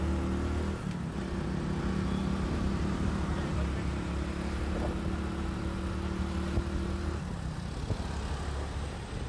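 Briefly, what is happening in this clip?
Road traffic noise: a continuous rumble of vehicle engines and tyres.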